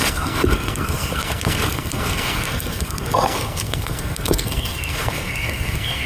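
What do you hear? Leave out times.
Small campfire of wet wood and leaves crackling.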